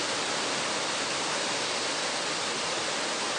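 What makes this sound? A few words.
river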